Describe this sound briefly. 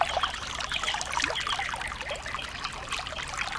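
A thin stream of water trickling and splashing steadily.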